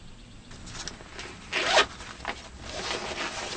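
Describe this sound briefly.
A rucksack being opened and unpacked: zip pulls and the rustle of its fabric and contents, in several short bursts.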